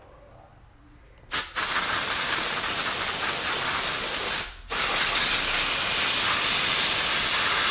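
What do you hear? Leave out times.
Compressed-air spray gun hissing loudly and steadily as it blasts a rear drum brake assembly clean.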